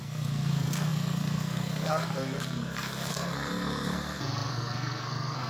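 A small engine running steadily at low revs, a constant low hum, with faint voices in the background.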